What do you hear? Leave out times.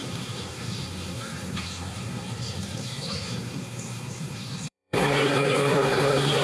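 Outdoor ambience of many small birds chirping and calling.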